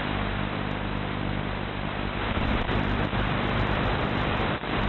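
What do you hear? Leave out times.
Electric motors and spinning blades of a 450-size radio-controlled model aircraft, heard through its onboard camera microphone: a steady, loud hum with a rushing noise of air.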